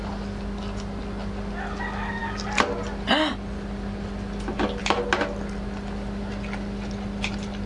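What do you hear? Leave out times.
Kitchen scissors snipping and a metal spoon clinking against the pan while boiled pork leg is cut apart, the clicks coming in short clusters, over a steady low hum.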